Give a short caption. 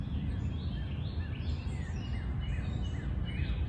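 Birds chirping and calling in the background.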